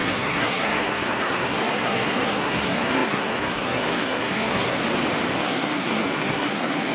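Heavy rain pouring down in a steady, even hiss during a storm.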